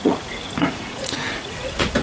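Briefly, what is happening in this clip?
A man sipping and swallowing beer from a glass: mostly near silence, broken by about half a dozen faint, short mouth and throat sounds spread through.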